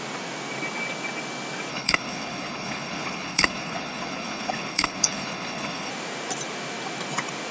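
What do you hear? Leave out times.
Computer mouse clicking: about five sharp, separate clicks at irregular intervals, the first a quick double-click. A faint steady high-pitched tone sits underneath.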